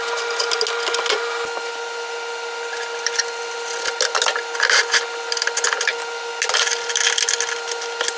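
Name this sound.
hand tools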